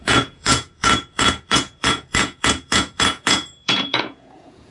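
A hand hammer striking a bent iron trigger-guard blank on an anvil, about fifteen quick blows at roughly three a second, each with a short metallic ring, stopping about four seconds in. It is hammering the crooked bend back into line.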